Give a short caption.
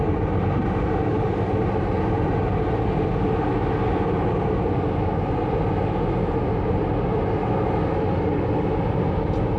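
A ship's diesel engine running steadily, a low drone with several steady hums layered over it.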